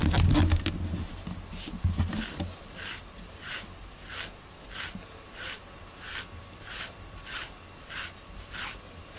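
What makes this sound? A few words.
pet brush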